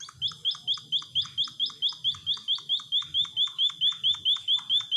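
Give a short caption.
Caged white-headed munia (emprit kaji) singing. A few thin whistles come first.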